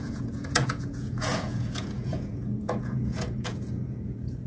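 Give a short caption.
Small screwdriver scraping and clicking against corroded screws in an autoharp's wooden frame as they are worked loose.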